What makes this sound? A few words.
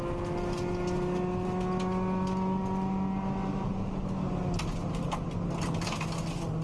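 rally car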